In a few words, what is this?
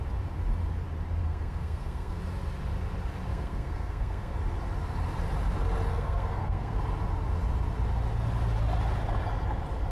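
traffic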